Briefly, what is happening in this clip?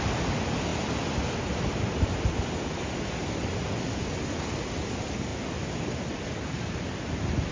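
Ocean surf breaking and foam washing through the shallows at the shoreline.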